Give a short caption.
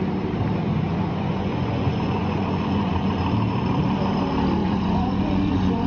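Large lifted pickup truck passing slowly and close by.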